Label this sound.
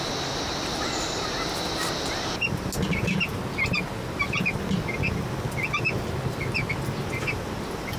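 boiling pot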